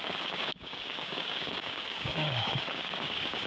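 Steady rain falling on the duct tape tarp of a hammock tent, heard from inside as a dense hiss of many small drop ticks. A single sharp click comes about half a second in.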